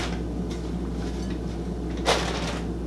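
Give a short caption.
Spinach leaves and their plastic produce container rustling as the greens are handled into a salad bowl, in three short bursts over a steady low hum.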